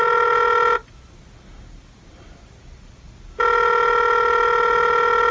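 Telephone ringback tone, the ringing a caller hears on a line, played from a rotary phone's sound module through a small speaker: a steady tone ends about a second in, and a second two-second ring comes on a little past three and a half seconds. It signals that the dialed number is going through.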